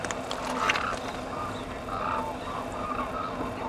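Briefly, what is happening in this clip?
A flock of hooded cranes calling from a distance, many short overlapping call notes throughout, over a faint steady low hum.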